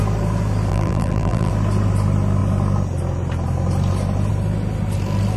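Massey Ferguson 9000 tractor's diesel engine running steadily under load as it pulls a fully loaded trolley, with a low, even engine note that dips briefly about halfway through.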